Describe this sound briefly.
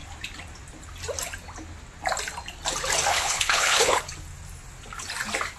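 Floodwater that has run into a house sloshing and splashing in irregular bursts.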